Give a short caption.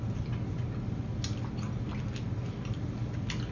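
Two people chewing and biting into large burgers, with scattered short wet mouth clicks and squishes. A steady low hum runs underneath.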